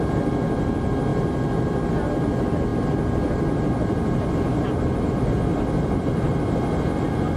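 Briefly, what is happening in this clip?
Helicopter turbine engine and rotor running, heard from inside the cabin as it air-taxis and climbs out: a steady whine of several tones over a low rotor drone.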